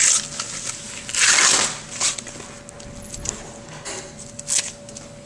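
Ears of corn being husked by hand: dry husk leaves tearing and rustling in several short bursts, the longest and loudest a little after a second in.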